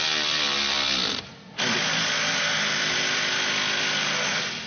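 Cordless ratchet running in two bursts, about a second and a half and then nearly three seconds, driving a bolt through an ultra-shallow socket on a wobble extension. Its whir falls in pitch during the first burst.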